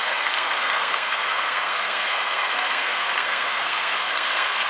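Flowing water rushing steadily, an even hiss with no breaks.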